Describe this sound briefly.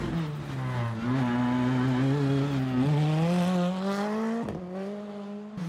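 Hyundai i20 R5 rally car's 1.6-litre turbocharged four-cylinder engine revving hard as it slides through corners on a loose surface. The pitch climbs and drops over and over with gear changes and lifts, and the sound breaks off abruptly several times.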